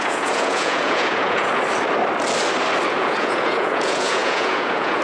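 Fireworks going off in a dense, continuous barrage, the bangs running together into one unbroken crackle, with a few sharper bangs standing out.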